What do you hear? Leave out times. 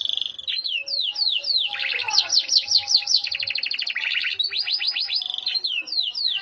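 Yorkshire canary singing.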